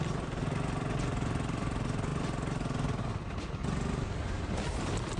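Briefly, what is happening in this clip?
Adventure motorcycle engine running under way on a rough gravel track, picked up by a helmet camera, with a steady chattering drone.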